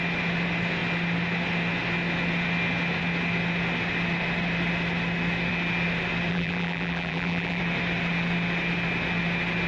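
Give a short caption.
Steady low hum and hiss of subway machinery.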